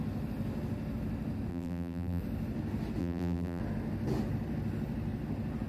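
Steady low drone of a running engine or machine, unchanging throughout, with one short sharp knock about four seconds in.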